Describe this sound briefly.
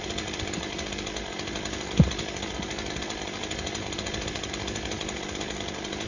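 Stihl MS 201 C-M two-stroke chainsaw idling steadily between cuts.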